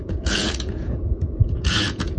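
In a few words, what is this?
tape runner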